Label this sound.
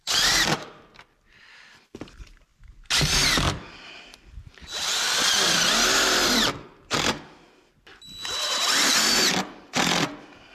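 cordless drill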